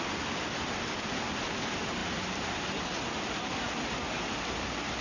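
Fast river rushing over boulder rapids: a steady, even rush of water.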